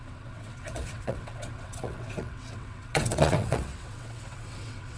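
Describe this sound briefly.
Lineman's pliers snipping copper ground wire ends at a metal junction box.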